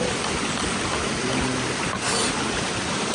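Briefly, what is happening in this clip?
River water running steadily over rocks.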